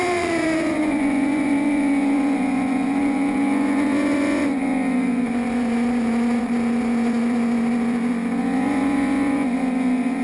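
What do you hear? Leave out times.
BMW S1000RR superbike's inline-four, fitted with an Alpha Technik engine kit, at race pace on track: the engine note climbs and falls through the gears.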